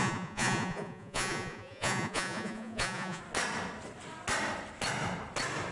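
Hammer striking a steel chisel, cutting a groove into a brick wall for a water pipe: a steady run of about a dozen sharp strikes, roughly two a second, each ringing briefly.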